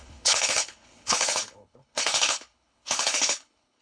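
MP5-style electric gel blaster with metal gears and a metal piston firing four short full-auto bursts, each a fast rattle of about half a second. It is being test-fired with a stiffer M90 upgrade spring.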